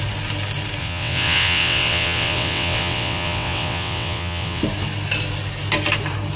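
Buttermilk poured into a kadhai of hot masala that has released its oil, hissing and sizzling as it hits. The sizzle swells about a second in and fades over the next few seconds, with a couple of sharp clinks near the end.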